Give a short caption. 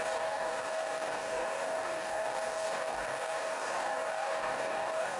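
Handheld laser welding machine running.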